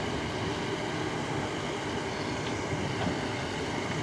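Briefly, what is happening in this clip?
Heavy diesel engines running steadily: a JCB 3DX backhoe loader close by and a loaded Sonalika 740 DI tractor, with a few sharp knocks scattered through.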